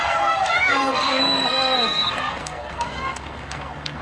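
Many voices of spectators and players shouting and cheering during a football play, with a referee's whistle blowing one steady note for about a second, starting about a second in. The shouting drops off after the whistle.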